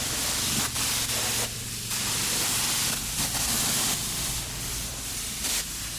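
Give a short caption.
High-pressure car-wash wand spraying water onto a car's body: a loud, rushing hiss that changes as the jet moves over the panels.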